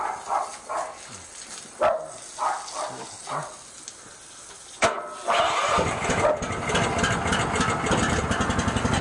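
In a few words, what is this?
jetter engine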